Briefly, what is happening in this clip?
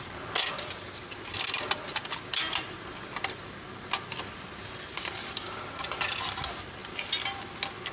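Irregular light clicks and taps of small plastic and metal parts as a cassette deck's tape mechanism is handled and taken apart.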